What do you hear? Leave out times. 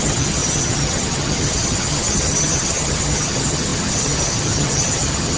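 A steady, faint background of hiss with a high continuous trill of insects, like crickets, running unbroken.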